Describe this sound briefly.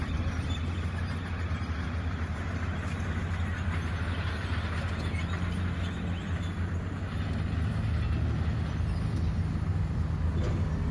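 Bulldozer's diesel engine running steadily under load.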